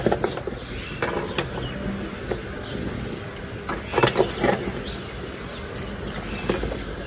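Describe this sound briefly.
Charcoal fire burning with open flames in a metal barbecue grill: irregular crackles and pops over a steady hiss.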